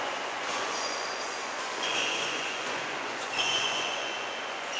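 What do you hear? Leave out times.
Badminton rally.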